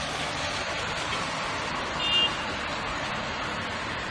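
Steady street traffic noise from passing vehicles, with one short high-pitched beep about two seconds in.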